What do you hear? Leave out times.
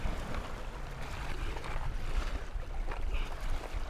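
Strong wind buffeting the microphone in uneven gusts, with sea waves washing against the jetty rocks underneath.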